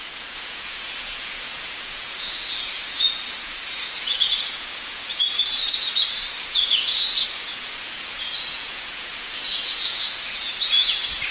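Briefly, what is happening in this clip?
Small birds chirping and singing: a busy, continuous string of short, varied high calls and quick sweeping notes.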